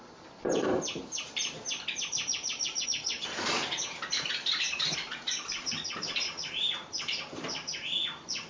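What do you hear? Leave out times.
Male Java sparrow singing.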